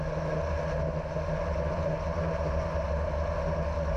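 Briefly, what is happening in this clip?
Electric motors and propellers of a hovering multirotor drone, a steady hum heard from the camera on board.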